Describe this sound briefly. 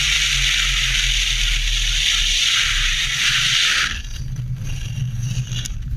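A car driving fast, heard through a hood-mounted camera: a dense rush of wind over the microphone above a steady road and tyre rumble.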